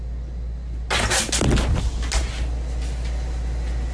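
A wooden interior door being opened by its metal knob: a clatter of latch and knob clicks with a heavy thump about one and a half seconds in, then another click, over a steady low hum.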